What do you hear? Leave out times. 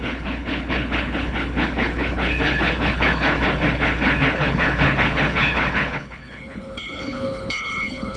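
Steam locomotive working hard.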